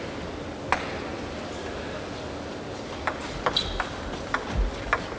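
Table tennis rally: the celluloid ball clicking sharply off the bats and table, about two to three hits a second, starting about three seconds in. A single click comes about half a second in.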